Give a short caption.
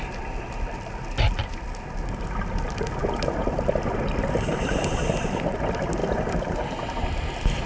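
Underwater recording of a scuba diver breathing through a regulator.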